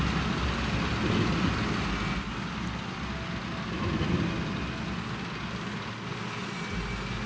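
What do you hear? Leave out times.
Oxbo 9630 sweet corn harvester and the truck beside it running as corn is picked and unloaded.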